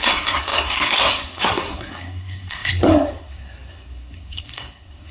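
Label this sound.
handling noise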